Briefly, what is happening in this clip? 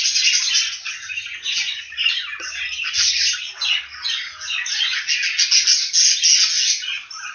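Many budgerigars chattering and squawking at once, a dense unbroken raspy chorus.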